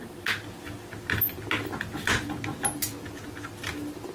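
Small, sharp, irregular clicks and taps of a tool and tiny screws on a tablet's internal parts while the SSD is being screwed back down, about half a dozen, the loudest about half a second in and just after two seconds.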